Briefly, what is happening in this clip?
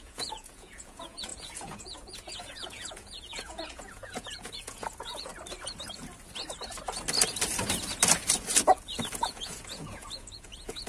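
A brood of young chicks peeping steadily in short high chirps, mixed with quick clicks of beaks pecking grain feed off a plastic tray.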